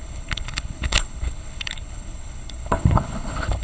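Handling noise: a few sharp clicks and taps, the loudest about a second in and another near three seconds in, followed by a short low rustle.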